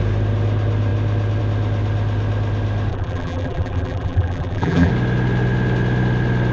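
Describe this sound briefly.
Crane truck running.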